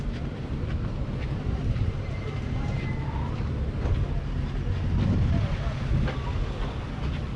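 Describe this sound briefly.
Outdoor promenade ambience: a steady low rumble of wind on the microphone and road traffic.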